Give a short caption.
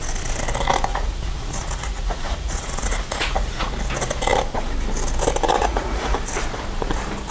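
Scissors making many short, faint snips through fabric, trimming it along the edge of an oval PVC plaque.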